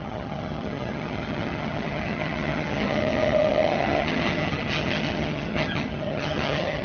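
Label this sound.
freight train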